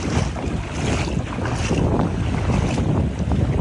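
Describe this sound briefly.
Wind buffeting the microphone in an irregular low rumble, over the hiss and wash of shallow seawater.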